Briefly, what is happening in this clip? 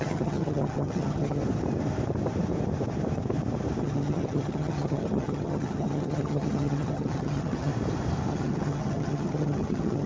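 Steady road and engine noise inside a vehicle cab cruising at highway speed, with wind rushing past.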